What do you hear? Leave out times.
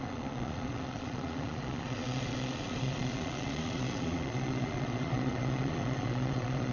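EMD F40PH diesel-electric locomotive approaching with a steady, even-pitched diesel drone that grows gradually louder as it nears.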